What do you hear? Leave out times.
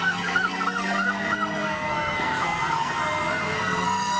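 Several fire truck sirens sounding together as a line of old fire engines drives past.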